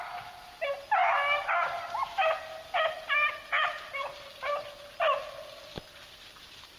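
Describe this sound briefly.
Pack of beagles baying on a rabbit's trail: a rapid run of short, high, yelping bawls from several hounds at once.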